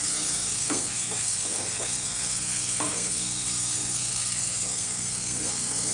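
Masala paste with red chilli powder sizzling in hot oil in a non-stick kadai while a spatula stirs and scrapes through it, with sharper scrapes about a half and two and a half seconds in. The masala is being fried until its raw smell goes and the oil separates.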